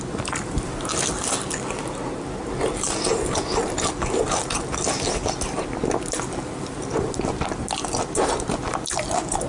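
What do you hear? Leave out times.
Close-miked biting and chewing of pan-fried cheese-filled hotteok dumplings, with irregular crunching of the crust between chews.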